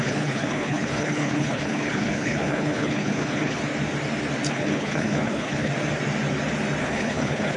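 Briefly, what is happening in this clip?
Space heater running: a steady whir with a low, even hum.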